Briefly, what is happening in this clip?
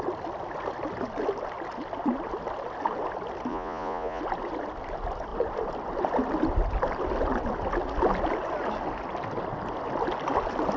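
Muddy river current rushing and gurgling steadily past the side of a pickup truck stuck midstream.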